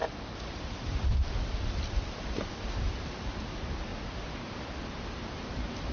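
Split firewood logs being handled at a woodpile: a few light wooden knocks and rustling over a steady outdoor hiss, with a dull low thud about a second in.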